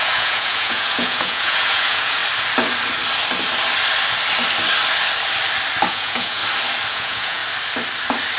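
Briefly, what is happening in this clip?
Chicken and tomato masala sizzling in hot oil in a non-stick frying pan while a wooden spatula stirs it, with light scrapes and irregular knocks of the spatula against the pan.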